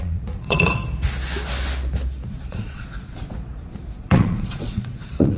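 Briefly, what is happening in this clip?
Dough-handling noises: a wooden rolling pin knocking and rolling on the work surface, hands setting dough down, and scattered thunks.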